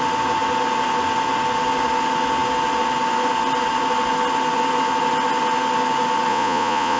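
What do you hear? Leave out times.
Metal lathe running while a long boring bar takes a finishing cut inside a cylinder.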